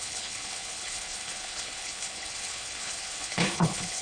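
Onion, garlic and ginger sizzling steadily as they sauté in pots on the hob, with chopped tomato just added. Near the end come two sharp knocks a fraction of a second apart.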